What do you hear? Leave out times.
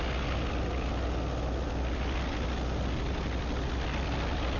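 Helicopter in flight with its doors off: the steady low drone of the rotor and engine mixed with wind rushing through the open cabin, and a higher whine that fades in and out several times.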